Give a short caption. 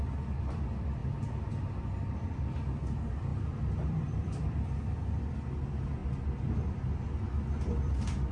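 Otis elevator car travelling upward: a steady low hum and rumble from the moving car.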